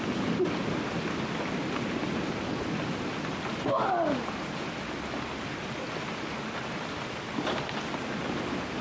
Mortsel, Mortsel, België - garden
this recording is made in my garden by 2 microphones
those microphones record each day automatic at 6, 12, 18 & 24
Mortsel, Belgium, 5 June 2015